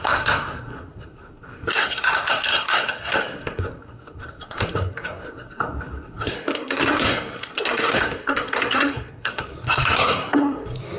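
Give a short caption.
Hex key clinking and scraping against the mounting screws and metal housing of a thermostatic shower mixer as the screws are tightened: irregular runs of light metallic clicks with short pauses.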